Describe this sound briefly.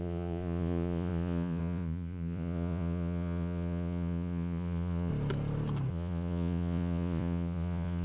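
Off-road utility vehicle engine running continuously, its revs rising and falling a little.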